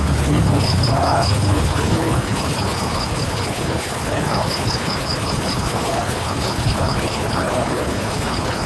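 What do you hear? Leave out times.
A chirping insect.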